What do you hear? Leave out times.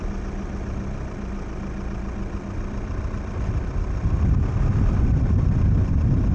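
VW T6 camper van's engine running at idle.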